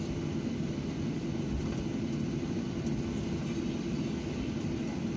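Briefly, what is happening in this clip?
Steady low rumble of a Boeing 737-800's jet engines at taxi power, heard inside the passenger cabin, with an even hum running through it.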